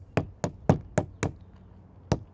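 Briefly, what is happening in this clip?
Piece of milky quartz striking a quahog shell against a granite rock, chipping the shell to break off its purple part: sharp knocks in quick runs of several strikes, with a few lighter taps in between.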